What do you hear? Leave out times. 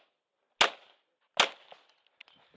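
Five shots from a 9mm Tanfoglio Stock 2 Xtreme pistol.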